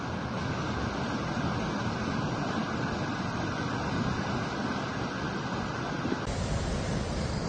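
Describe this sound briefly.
Floodwater rushing through a breach in an earthen dam embankment, a steady roar like a waterfall.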